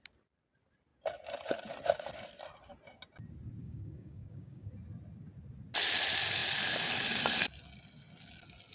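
Food cooking in a pot over campfire coals: hissing and sizzling, loudest in a sudden strong hiss for about two seconds near the middle, then softer until it cuts off near the end.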